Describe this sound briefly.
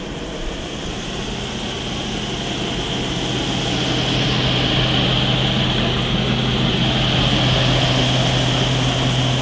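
A propeller airplane passing by with a steady low drone.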